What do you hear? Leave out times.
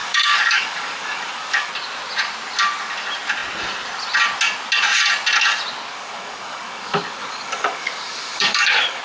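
Small brass fittings clicking and clinking against a metal radiator as they are screwed in by hand: irregular light metallic taps with brief ringing.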